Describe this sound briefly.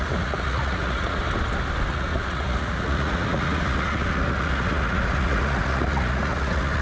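Wind buffeting the microphone over the steady running of an open jeep's engine and its tyres on a dirt track.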